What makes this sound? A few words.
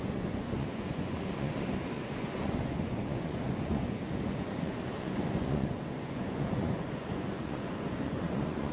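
wind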